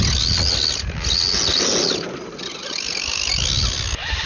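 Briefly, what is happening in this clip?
Electric motors and gear drivetrains of 1/10-scale RC crawler trucks whining, rising and falling in pitch with the throttle, over a low rumble.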